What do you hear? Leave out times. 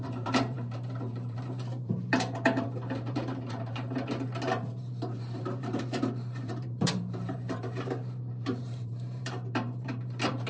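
Phillips screwdriver backing out the screws of a laser cutter's exhaust fan mounting plate: scattered metallic clicks, scrapes and knocks of driver and screws against the sheet-metal cabinet, with screws set down on its floor. A steady low hum runs underneath.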